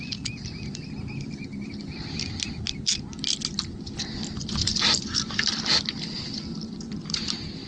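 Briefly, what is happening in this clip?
Spinning reel being cranked as a topwater plug is worked back across the water, with light mechanical clicking and rattling.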